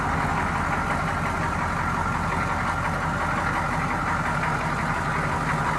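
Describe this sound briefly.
1984 M1008 Chevrolet pickup's 6.2L Detroit Diesel V8 idling steadily.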